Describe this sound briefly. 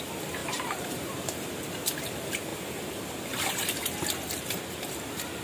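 Water sloshing and trickling in a plastic basin as plastic bottles are dipped and rinsed to wash off sand.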